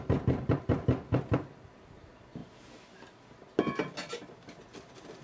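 Quick, rhythmic knocking of a mixing utensil against a glass bowl as meringue is beaten into a thick cream-cheese batter, about seven strokes a second for a second and a half. A second, shorter run of strokes comes about three and a half seconds in.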